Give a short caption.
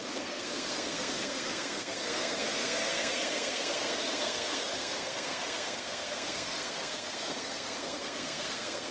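Pacific Ocean surf washing onto the beach.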